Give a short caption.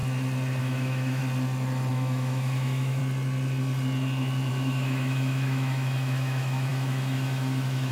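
Small dinghy outboard motor running at a steady, unchanging speed as the boat cruises across flat water.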